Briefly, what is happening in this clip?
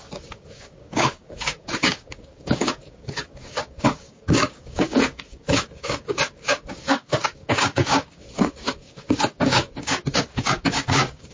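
Objects being handled: irregular sharp clicks, taps and scratches.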